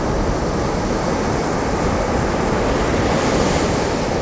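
Ocean surf breaking and washing up the beach, a steady rushing hiss that swells a little about three seconds in, with wind rumbling on the microphone.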